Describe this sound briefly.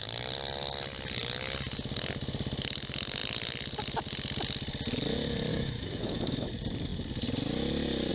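Off-road motorcycle engine climbing a snowy slope, its pitch rising and falling again and again as the throttle is worked.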